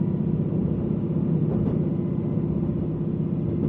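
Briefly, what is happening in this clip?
Diesel railcar running under power, its engine drone steady with occasional clicks from the wheels on the rails.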